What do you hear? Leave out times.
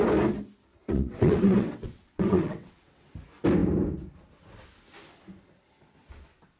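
Sawdust being worked over a wooden plank floor in a small log shed.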